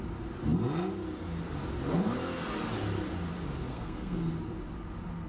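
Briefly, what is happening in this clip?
2012 Aston Martin Virage Volante's V12 idling.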